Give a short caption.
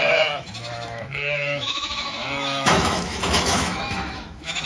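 Zwartbles ewes and lambs bleating over and over, several calls overlapping, some high and some deep.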